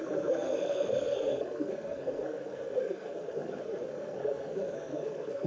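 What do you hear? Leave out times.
Scuba diver breathing through a regulator underwater.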